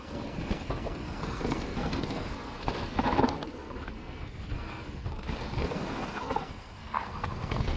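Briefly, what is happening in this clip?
Mountain bike riding down a dirt trail: wind buffeting the microphone over a steady rumble of tyres, with occasional sharp knocks as the bike hits bumps.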